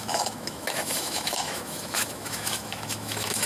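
Scattered light clicks and knocks as a car AC compressor is handled and tipped over a plastic cup to drain its oil. A faint low hum comes in about halfway.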